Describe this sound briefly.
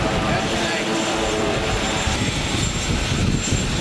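Steady aircraft engine noise on an airfield.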